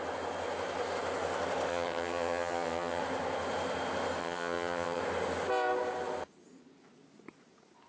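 Several diesel freight locomotives passing under load, a loud steady rumble of engines and rolling wheels. About five and a half seconds in comes a short air-horn blast, then the sound drops abruptly to quiet with a few faint ticks.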